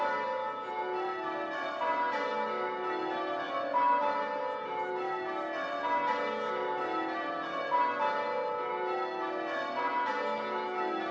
Soundscapes > Urban
A morning recording of the bells being rung at Lichfield Cathedral.
bells, cathedral, church, church-bells, outdoors, ringing